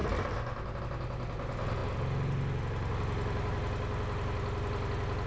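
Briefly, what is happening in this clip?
Freshly rebuilt Detroit Diesel 2-71 two-cylinder, two-stroke diesel starting up.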